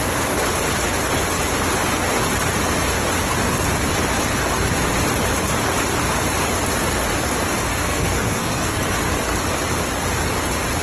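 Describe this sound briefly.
Steady rain falling during a thunderstorm.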